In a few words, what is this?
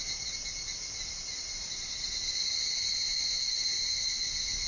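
insects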